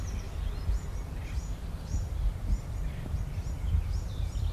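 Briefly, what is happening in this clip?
Low wind rumble on the microphone with short, light scrapes of a knife peeling potatoes.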